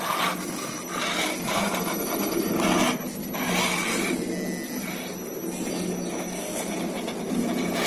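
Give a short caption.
Radio-controlled rock crawler's electric motors and gears whining as it crawls over rock. The tyres scrabble and grind on the stone.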